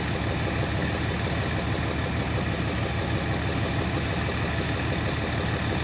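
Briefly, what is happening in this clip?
GE diesel-electric locomotive of the Thai railways' GEK class idling steadily while standing still, a constant low engine rumble with no change in speed.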